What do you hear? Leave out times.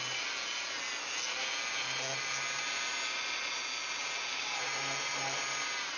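Handheld rotary tool running at reduced speed with a small bit, drilling a series of small round window holes through a photo-etched metal template into a plastic model hull. Its steady whine sags in pitch and recovers several times as the bit bites into the plastic, with small clicks and knocks between holes.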